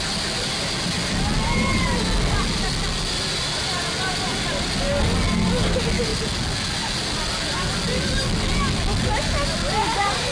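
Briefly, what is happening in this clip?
A small children's roller coaster in motion: a steady rushing noise from the running train.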